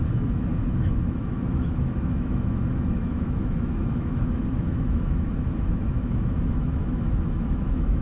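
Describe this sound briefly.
Steady low rumble inside the cockpit of a Boeing 737-800 taxiing, with its engines at idle thrust, and a few faint steady tones above the rumble.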